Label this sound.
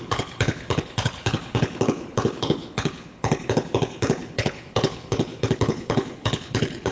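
fireworks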